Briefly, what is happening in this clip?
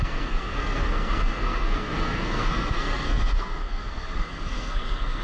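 Surf and water rushing around a stand-up paddleboard riding a breaking wave, with wind buffeting the microphone and a few sharp knocks of splashing water.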